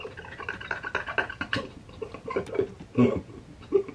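A man laughing quietly and stifled in short, breathy fragments, with faint talk underneath.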